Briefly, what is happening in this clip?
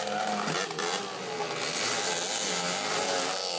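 Motorcycle engines racing on a dirt track, revving up and down as the bikes pass.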